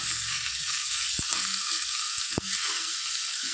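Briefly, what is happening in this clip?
Chopped tomatoes frying in hot oil with onion, ginger and garlic in a kadai: a steady sizzle, with a spatula stirring and scraping against the pan in frequent short strokes.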